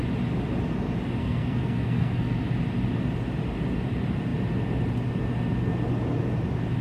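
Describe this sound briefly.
Cabin noise of a McDonnell Douglas MD-83 climbing out after takeoff: its rear-mounted Pratt & Whitney JT8D-219 turbofans drone steadily with a strong low hum and a fainter high whine, over the rush of air along the fuselage.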